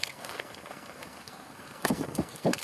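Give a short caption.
Phillips screws being turned out of a metal TV-mount bracket in drywall with a hand screwdriver: a run of small scraping clicks.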